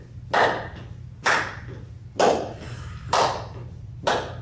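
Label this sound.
exercise taps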